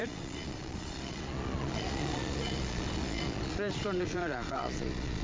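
Steady low rumble of road traffic passing close by, with a man's voice briefly at the start and again about three and a half seconds in.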